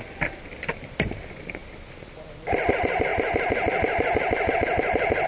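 Airsoft electric gun firing a full-auto burst of about three seconds, starting about two and a half seconds in: evenly spaced shots, around seven a second, over the steady whine of its motor and gearbox. A few single clicks and knocks come before it.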